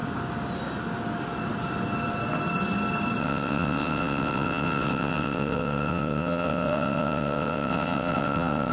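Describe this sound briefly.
Daegu Metro Line 2 electric train pulling away from a station: a steady electric whine.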